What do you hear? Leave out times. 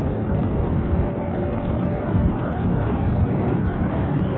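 Wind rush on the action-camera microphone over a motor scooter's engine while riding. The faint engine tone drifts slightly in pitch.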